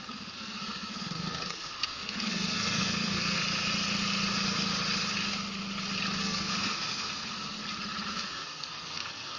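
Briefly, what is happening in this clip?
Outboard motor with a water-jet unit driving an inflatable boat upstream over shallow riffles.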